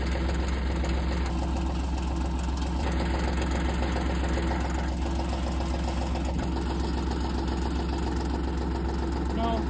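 Utility vehicle (Kawasaki Mule) engine idling steadily, a constant low drone with no change in speed.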